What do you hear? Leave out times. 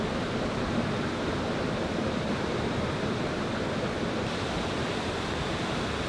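Waterfall rushing steadily: a dense, even noise of falling water.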